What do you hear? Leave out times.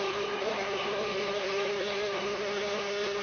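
A GNC personal bullet-style blender's motor runs steadily, blending an ice cream, milk and Oreo shake.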